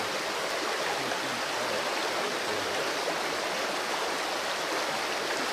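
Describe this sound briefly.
Steady rushing of a running stream.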